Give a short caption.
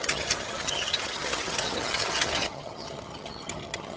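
O gauge model train running along garden track: a steady whirr with rapid fine clicking.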